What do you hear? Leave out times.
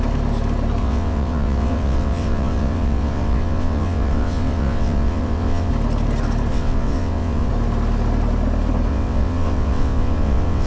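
Single-engine light airplane's piston engine and propeller running steadily at low power while taxiing.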